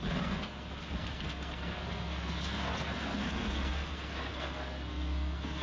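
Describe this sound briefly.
A Volvo hydraulic excavator's diesel engine runs steadily while its bucket tears into a wood-framed house, with timber cracking and debris crashing down.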